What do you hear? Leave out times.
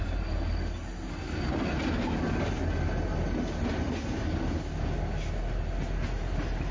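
Diesel-hauled freight train passing on a curve: the locomotive engine rumbles, loudest as it goes by, and the wagon wheels squeal against the curved rail with thin high tones that slide down in pitch. Steady rolling and clatter of the wagons on the track runs underneath.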